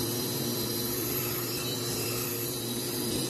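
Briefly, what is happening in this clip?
Bandsaw running and cutting through a block of hardwood, a steady motor hum under the hiss of the blade.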